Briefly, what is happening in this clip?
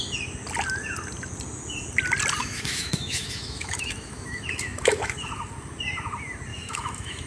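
Birds calling.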